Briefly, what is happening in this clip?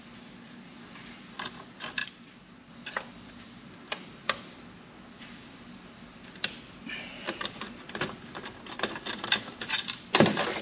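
A hand screwdriver working the small screws of a floppy drive's motor.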